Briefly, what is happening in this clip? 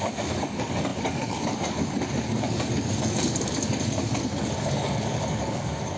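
Broad-gauge passenger coaches rolling past at speed, with a rush of wheel and rail noise and wheels clacking over rail joints.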